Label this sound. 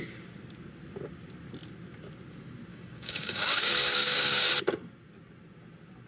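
power tool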